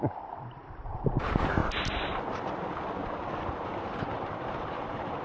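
Steady rush of falling water from a waterfall, coming in suddenly a little under one and a half seconds in and loudest for a moment just after it starts.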